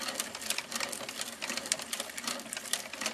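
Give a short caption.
Hand-cranked boring machine driving an auger bit into a timber: a fast, steady clatter of its gearing as the crank turns, with the bit chewing through the wood.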